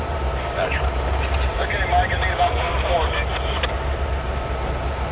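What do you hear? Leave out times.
CSX EMD diesel-electric locomotive idling while stopped, a steady low rumble with a faint steady hum above it.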